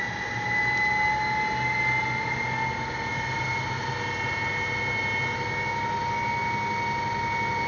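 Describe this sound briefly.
DaDee Mantis front-loader garbage truck working its lift hydraulics with the engine revved.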